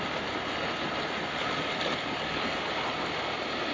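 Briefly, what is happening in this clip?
150cc scooter under way at a steady cruise of about 40 km/h: the engine runs evenly beneath a steady rush of wind and road noise.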